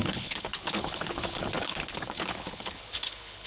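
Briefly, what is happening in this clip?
Hands working a pipe fitting and liner.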